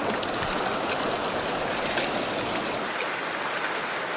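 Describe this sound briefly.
Steady rush of a canyon trout river's flowing water.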